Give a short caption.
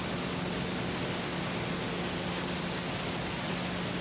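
Glass-recycling plant machinery running: a steady rushing noise with a low hum underneath.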